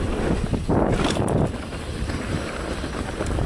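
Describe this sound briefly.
Mountain bike rolling fast down a dirt singletrack: tyre noise over the dirt with frequent knocks and rattles from the bike over bumps, and wind rushing over the microphone.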